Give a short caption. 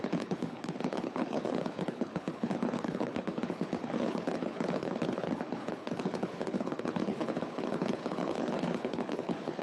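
Fireworks display going off in a dense, unbroken barrage.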